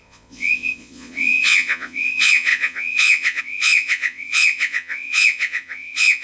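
Grey francolin calling: a series of about ten loud, short rising whistled notes, evenly spaced at roughly one every two-thirds of a second, turning harsher about one and a half seconds in and stopping abruptly near the end.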